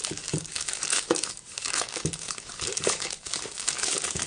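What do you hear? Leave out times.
A plastic courier mailer bag crinkling and tearing as it is cut open and handled, with a few louder low knocks in between.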